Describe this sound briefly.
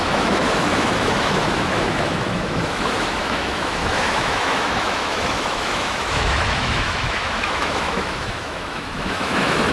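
Ocean surf washing in and out over breakwall boulders, swelling in repeated surges, with wind buffeting the microphone.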